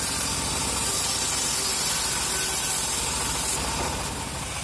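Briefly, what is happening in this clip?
Homemade bandsaw sawmill ripping teak planks.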